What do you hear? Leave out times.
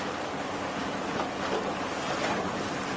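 A small boat's motor running steadily under the rush of water past the hull, with wind buffeting the microphone.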